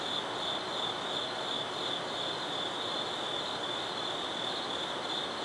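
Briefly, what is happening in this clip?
Crickets chirping in a continuous, rapidly pulsing high trill, over a steady hiss.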